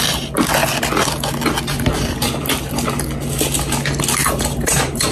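Eating at a table: irregular crunches and small clicks of food being bitten and chewed, with light knocks of dishes, over a faint steady low hum.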